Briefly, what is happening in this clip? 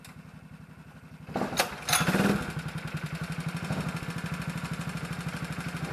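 Go-kart engine heard from onboard.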